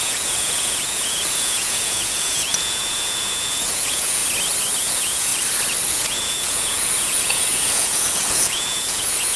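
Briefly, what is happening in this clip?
Vertical bandsaw blade cutting through steel stock: a steady hiss with a high whine that comes and goes as the metal is fed into the blade.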